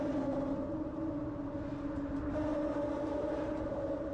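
Steady droning hum from traffic crossing the bridge overhead, holding one pitch with an octave above it over a low rumble.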